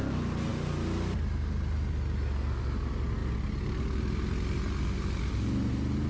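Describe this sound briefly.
ATV (quad) engine running under way, its pitch rising and falling as the throttle is worked.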